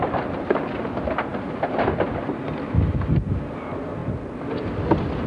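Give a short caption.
Irregular knocks, clunks and a few heavier thumps as wooden boards and boxes are dumped into a hatchback's boot.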